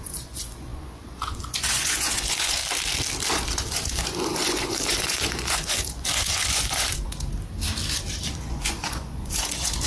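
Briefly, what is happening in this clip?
Clear plastic candy and toy wrappers crinkling and tearing in the hands, a dense rustle full of small crackles that comes in several long stretches with quieter gaps between.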